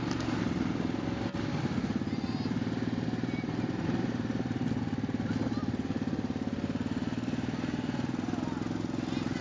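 ATV (quad bike) engine running steadily at low speed, a low, even drone without revving.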